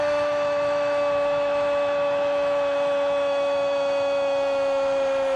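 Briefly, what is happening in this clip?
A Brazilian football commentator's long held 'gooool' cry for a goal.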